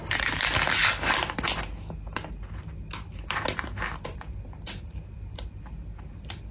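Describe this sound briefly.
Foil-lined plastic sheet-mask pouch being handled, crinkled and torn open along its top strip by hand, in several rustling bursts with sharp crackles.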